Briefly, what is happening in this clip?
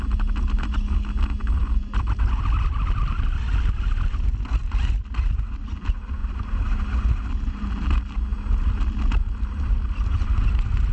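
RC car's motor and drivetrain running, its pitch rising and falling with the throttle, over a heavy rumble and frequent knocks of the chassis jolting across rough, grassy ground. Heard from inside the car's body shell.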